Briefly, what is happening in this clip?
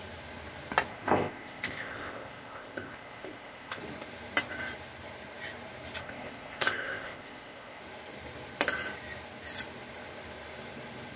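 Metal spatula scraping and knocking against a metal kadhai at irregular intervals as boiled elephant foot yam and drumstick pieces are scooped out, over the steady bubbling of the boiling water.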